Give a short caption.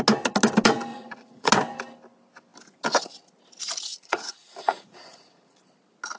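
Thin laser-cut wooden panels being fitted together by hand: clacks, knocks and scrapes as tabs are pushed into slots and pieces slide against each other. They come in bursts with quiet gaps between.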